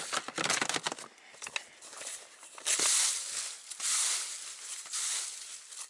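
Dry leaf litter crunching and rustling, first as quick crackling clicks, then in three long sweeps over the second half.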